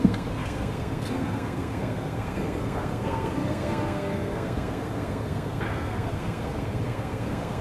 "Terrace at sunset with swallows and guitar recording in the background in the time of COVID19" Soundscape
Chapter CLXXVII of Ascolto il tuo cuore, città. I listen to your heart, city
Monday June 28th 2021. Fixed position on an internal terrace at San Salvario district Turin, More than one year and three months after emergency disposition due to the epidemic of COVID19.
Start at 9:12 p.m. end at 9:24 p.m. duration of recording 13'36'', sunset time at 09:20.